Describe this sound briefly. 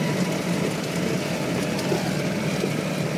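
An Argo six-wheeled amphibious ATV's engine running steadily under way on a bumpy woodland trail, heard from the driver's seat, with scattered knocks and rattles from the bouncing vehicle.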